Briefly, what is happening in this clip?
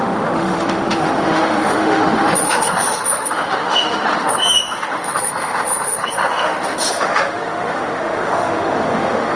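Komatsu PC78MR-6 compact excavator running with a steady hum while its hydraulic arm and bucket are worked.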